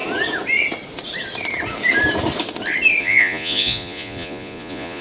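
Small birds chirping in quick, swooping calls, over a soft rushing sound of breath blown into a smoking tinder bundle to bring it to flame.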